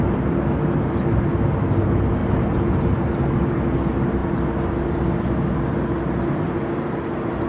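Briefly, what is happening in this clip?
A river tour boat's engine running steadily under way, a constant hum over a dense low rushing noise, with a few faint ticks.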